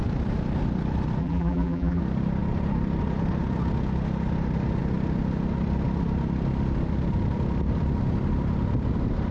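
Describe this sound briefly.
Racing go-kart engines running steadily at speed, with a thin whining tone above them.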